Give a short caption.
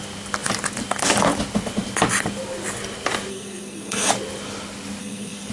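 Hands opening a plastic surprise-egg capsule and handling the small plastic toy figure inside.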